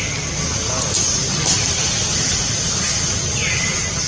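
Forest ambience with a steady high-pitched drone, faint short chirping calls near the start and again near the end, and two sharp clicks about half a second apart a little over a second in.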